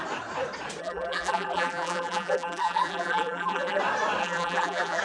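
Audience laughing, many voices at once, after a punchline.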